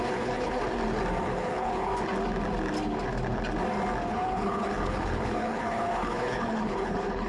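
Car engine running hard under load, heard from inside a stripped race car's cabin, its pitch rising and falling as the driver accelerates and lifts through a coned course.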